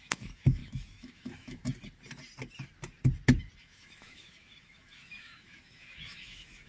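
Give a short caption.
A large feeding flock of gulls, black-headed gulls among them, calling in a dense mass of overlapping cries. Clusters of low thumps and knocks close to the microphone come and go several times.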